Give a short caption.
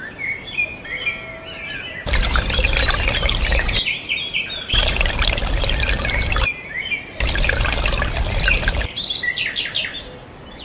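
Birds chirping throughout.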